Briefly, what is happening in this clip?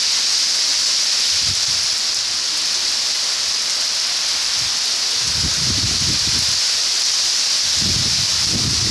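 Heavy storm rain pouring, with gusts of wind buffeting the microphone.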